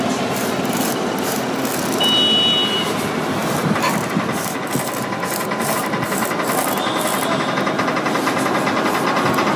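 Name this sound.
engine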